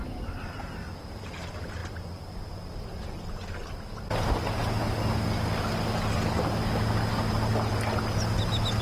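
Boat engine running with a steady low drone, water wash and wind noise, jumping much louder about four seconds in; a fainter steady low hum before that.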